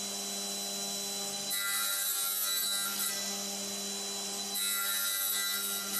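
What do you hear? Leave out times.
Light knocks and clicks of wood being handled.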